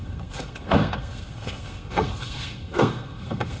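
Hard plastic truck grille being handled: four or five sharp knocks and clunks, the loudest about a second in.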